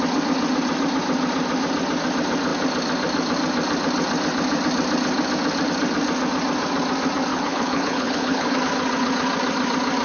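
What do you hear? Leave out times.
Two-cylinder diesel engine of a Vladimirets T-25A1 tractor running steadily at idle, with an even, unchanging beat.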